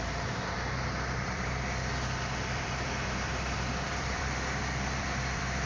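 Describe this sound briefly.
Water taxi's engine running steadily under way, with a constant rush of water and wind.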